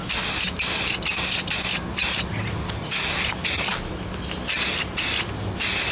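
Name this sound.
spray paint can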